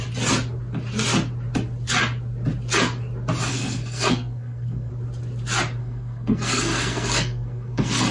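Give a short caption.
Drywall knife spreading joint compound over a taped ceiling patch: a long run of short scraping strokes at irregular intervals as the first coat of mud is laid on.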